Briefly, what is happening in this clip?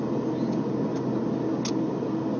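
Beechcraft King Air B200 twin turboprop engines and propellers running steadily, heard from the nose during landing.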